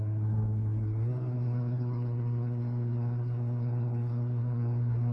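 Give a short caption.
Old farm truck's engine and drivetrain heard from inside the cab while driving.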